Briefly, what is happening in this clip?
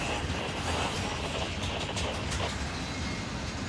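Double-stack intermodal freight train passing close by, its well cars rolling by in a continuous heavy rumble with wheels clacking over the rail.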